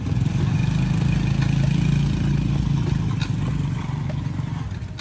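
Diesel engine of a farm tractor-cart (xe máy cày) running with a fast, clattering chug. It comes on suddenly just after the start and stays loud throughout.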